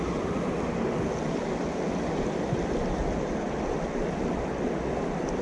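Shallow creek running over rocks: a steady rush of flowing water.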